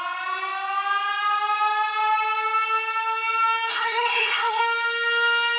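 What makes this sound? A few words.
siren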